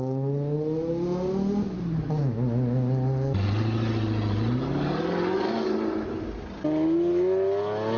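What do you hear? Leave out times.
Car engines revving and accelerating, pitch climbing and dropping repeatedly.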